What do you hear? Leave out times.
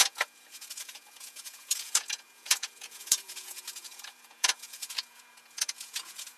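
Timber battens and OSB boards being handled and set into a wooden formwork: scattered knocks, taps and scrapes of wood.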